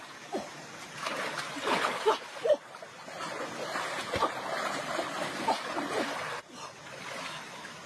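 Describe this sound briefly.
Irregular splashing in a shallow stream as a person lunges and gropes through the water with her hands, chasing fish.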